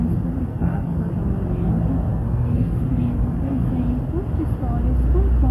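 Indistinct, faint voices over a steady low rumble.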